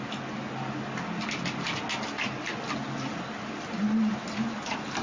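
A myna chick bathing in a plastic basin of water: a run of small splashes and taps, thickest in the middle and again near the end.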